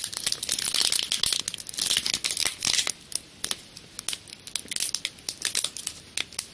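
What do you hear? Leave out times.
Foil wrapper of a Yu-Gi-Oh! booster pack being crinkled and torn open by hand.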